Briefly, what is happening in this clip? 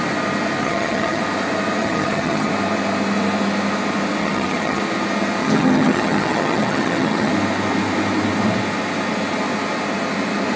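MAHO MH 700 C CNC milling machine running with a steady mechanical hum and whine.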